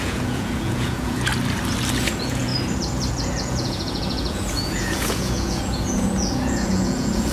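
A small songbird singing several bursts of rapid, high trills from about two and a half seconds in, over a steady low outdoor rumble, with a few faint clicks.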